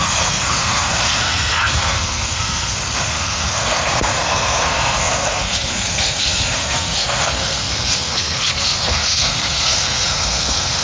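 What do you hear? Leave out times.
Garden hose spraying water onto a golden retriever's wet coat and the deck below, a steady hiss of spray with small splashes.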